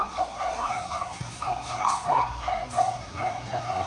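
Motor oil glugging out of a 4-litre plastic jug into a funnel, air gulping back into the jug in quick, regular gurgles, about four a second.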